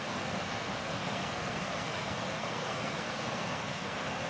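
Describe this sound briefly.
Floodwater rushing through a desert wash, a steady rushing noise that doesn't change, with a couple of small clicks.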